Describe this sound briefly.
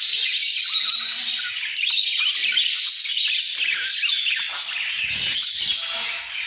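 Budgerigars warbling and chattering without pause, many high chirps and squawks overlapping from several birds at once.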